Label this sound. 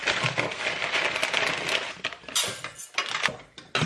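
rice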